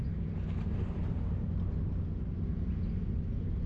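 A steady low engine drone that holds an even pitch and level throughout.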